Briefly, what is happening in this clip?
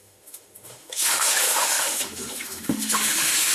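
Kitchen tap running into a plastic bowl in a stainless steel sink while a bunch of parsley is swished and rinsed under it, with repeated splashes.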